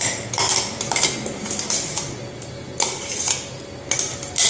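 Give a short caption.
Metal spoon scraping and clinking against the inside of a stainless steel mixer-grinder jar, knocking ground pea paste out into a steel bowl.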